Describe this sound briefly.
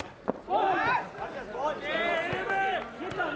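A nohejbal (football tennis) ball being kicked and bouncing on a clay court in a rally, heard as short sharp impacts.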